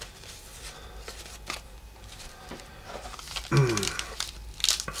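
Baseball trading cards being handled, with faint rustles and small clicks, then crisp crinkling near the end as a wax-paper card pack is picked up and handled.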